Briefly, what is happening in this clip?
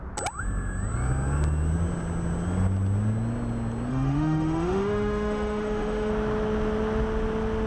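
Brushless outrunner electric motor and propeller of an Art Tech Cessna 182 RC model plane, heard from a camera on the plane.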